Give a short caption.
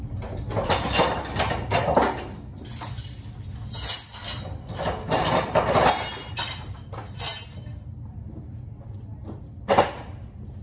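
Load chains clinking and rattling in repeated bursts as they are unhooked from the coils on a flatbed trailer.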